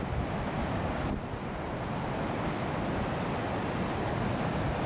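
River rapids rushing steadily, a loud even noise of white water. Wind buffets the microphone during the first second or so.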